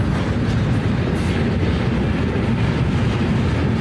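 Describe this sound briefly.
Double-stack intermodal container well cars of a Union Pacific freight train rolling past close by: a steady rumble of steel wheels on rail, with scattered clicks and clacks over the rail joints.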